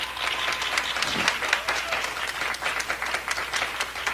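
Congregation applauding: many hands clapping in a dense, even patter.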